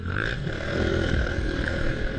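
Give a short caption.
Race ATV engine revving hard and dropping off again and again as it is ridden over rough terrain, with frequent knocks and rattles from the machine.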